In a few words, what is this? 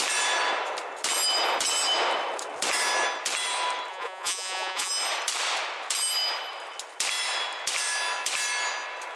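pistol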